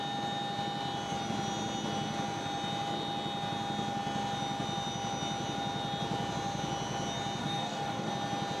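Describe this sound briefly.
Boeing CH-47 Chinook heavy-lift helicopter hovering, heard from inside the cabin at the cargo-hook hatch: loud, even rotor and turbine noise with a steady high whine on top.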